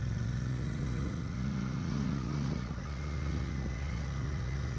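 Royal Enfield Interceptor 650's parallel-twin engine running under way as the motorcycle is ridden. It rises in pitch for a couple of seconds, then eases off briefly about three seconds in before pulling again.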